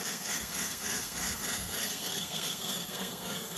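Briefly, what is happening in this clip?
5-inch gauge Pansy model steam locomotive running on a rolling road, its exhaust beating rapidly and evenly with steam hiss.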